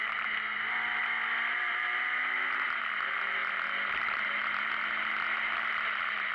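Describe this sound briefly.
Renault Clio Sport's four-cylinder engine heard from inside the car at racing pace, its revs rising and falling through the gears.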